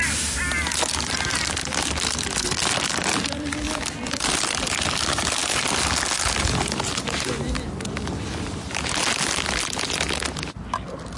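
Plastic croissant wrappers crinkling and rustling as they are handled and pulled out of a cloth bag, in repeated bursts for about ten seconds, then quieter until a fresh crinkle near the end.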